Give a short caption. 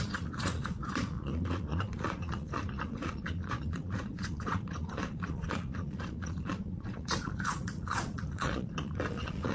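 Close-miked eating: crunchy bites of a raw cucumber spear and wet, sticky chewing of braised pork hock adobo.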